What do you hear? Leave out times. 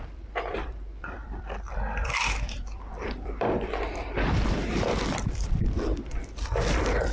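Close-miked eating sounds: crunching and chewing of crisp fried crackers (phofi) bitten off by hand, mixed with wet chewing of rice, dal and pork.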